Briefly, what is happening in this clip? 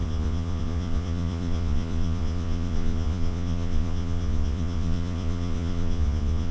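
Helicopter running steadily: a constant low rumble with steady humming tones over it.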